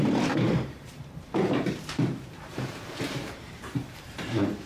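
Knocks and scrapes of wooden furniture: a loud scraping sound at the start, then sharp knocks about one and a half and two seconds in, and a few fainter ones after.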